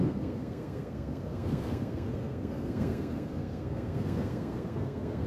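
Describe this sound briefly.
NYC subway R62 car heard from inside as it rides the elevated line: a steady rumble of steel wheels on rail with sharp clicks over rail joints. The sound has just risen as the train picks up speed out of the station.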